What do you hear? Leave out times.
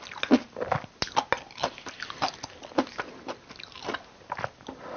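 Close-miked eating sounds: a person chewing and biting kimchi fried rice and kimchi, a steady run of small wet clicks and crunches.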